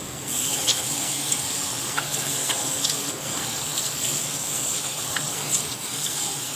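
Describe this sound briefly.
Aerosol spray can hissing through its straw nozzle as it sprays onto a drum-brake backing plate and hub.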